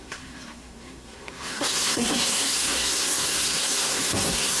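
Kitchen tap running into a stainless steel sink over hands being rinsed. It comes on about two seconds in, then runs steadily, with a couple of soft knocks.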